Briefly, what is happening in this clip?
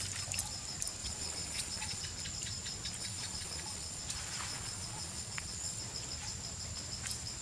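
Insects trilling steadily outdoors: a continuous high whine with a faster pulsing trill just below it, over a low steady rumble.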